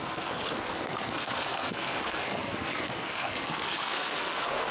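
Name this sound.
wind and waves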